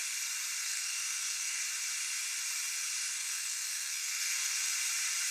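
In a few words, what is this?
gas torch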